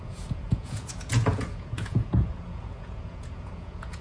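Ballpoint pen writing on paper, a few short scratchy strokes, followed by light clicks from a handheld calculator being picked up and keyed near the end.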